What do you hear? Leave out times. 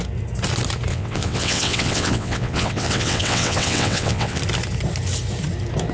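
Crinkling and crackling handling noise.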